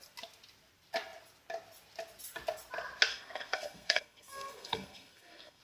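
Wooden spoon scraping and knocking thick paste out of a steel mixer-grinder jar into a steel pressure cooker: a string of faint, irregular clicks and knocks, a few with a brief metallic ring.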